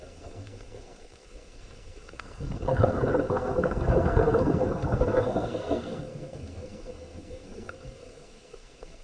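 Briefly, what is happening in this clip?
Scuba diver breathing through a regulator, heard underwater.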